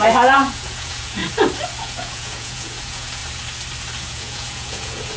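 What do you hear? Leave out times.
Pork belly (samgyeopsal) sizzling steadily in a pan on a portable gas burner.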